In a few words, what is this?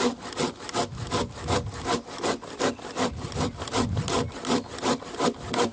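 hand saw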